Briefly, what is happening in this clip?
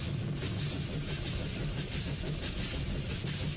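Swedish SJ class E2 steam locomotive no. 1040, built 1910, heard from inside its cab while running on the line: a steady, loud mix of low mechanical rumble, steam hiss and wheel and rail clatter.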